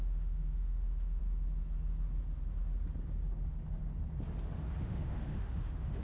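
Steady low engine rumble with wind on the microphone; about four and a half seconds in, a rushing hiss swells for a couple of seconds.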